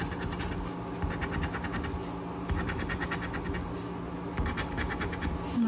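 A coin scraping the coating off a scratch-off lottery ticket in quick back-and-forth strokes. The strokes come in a few runs with short pauses between them, and there are a few dull knocks against the table.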